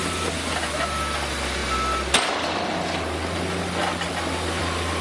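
Diesel dump truck engine running steadily as the truck tips its bed, with a reversing alarm beeping about once a second three times. A sharp click about two seconds in, then the engine hum continues.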